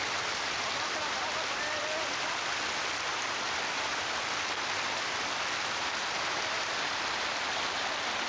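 Floodwater rushing and splashing over the edge of a submerged road and across the flooded verge: a steady, loud rush of water.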